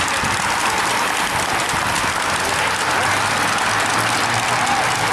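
Spectators clapping as a road-race peloton passes close by, over the whir of the bicycles' tyres and freewheels. A low, steady motorcycle engine hum comes in about halfway through.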